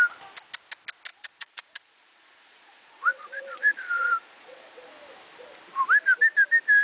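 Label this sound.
puppy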